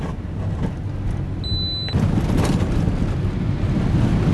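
Car road and engine noise heard from inside the cabin, with a short high beep a little before two seconds in. After about two seconds the rumble turns louder and rougher.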